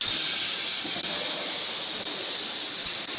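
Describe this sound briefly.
Edible oil filling line and bottle conveyor running: a steady loud hiss.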